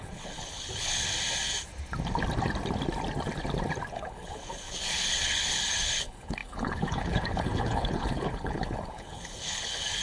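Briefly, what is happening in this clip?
Scuba diver breathing through a regulator underwater.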